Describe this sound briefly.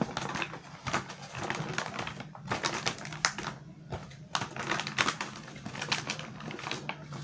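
Paper food wrapping crinkling and rustling in repeated bursts as a wrapped portion of nasi Padang is unfolded by hand.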